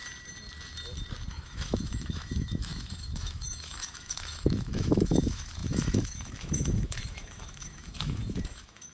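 Footsteps crunching on gravel, heaviest from about halfway through, with sharp clicks and clinks from the tie-down straps being carried, over a low steady rumble.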